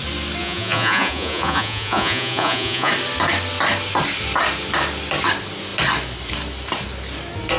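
Diced onions sizzling in a hot wok while a wooden spatula stirs and scrapes them, in quick strokes about three a second from about a second in.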